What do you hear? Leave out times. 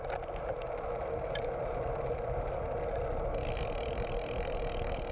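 Steady wind and road noise picked up by an action camera mounted on a bicycle's stem while riding.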